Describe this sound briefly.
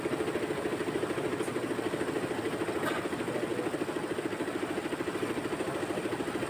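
Multi-head industrial embroidery machine running.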